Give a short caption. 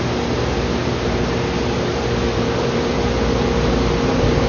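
Steady indoor ventilation noise.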